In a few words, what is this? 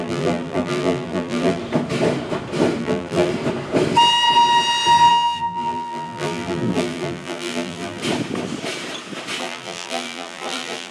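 steam locomotive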